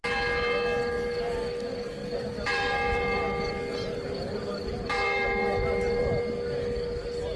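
Church bell struck three times, about two and a half seconds apart, each stroke ringing on and slowly fading into the next.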